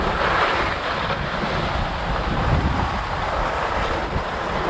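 Wind buffeting the microphone of a skier moving downhill, over a steady hiss of skis sliding and scraping across thin, granular spring snow.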